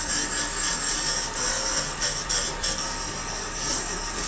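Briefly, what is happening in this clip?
Grinder grinding rust off the steel shaft of an electric motor rotor, a steady abrasive grinding of metal on metal.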